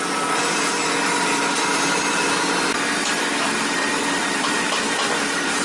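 Compressed-air spray gun hissing steadily as it sprays a finish coat onto a large wood slab, over a low steady hum, with a few light clicks in the second half.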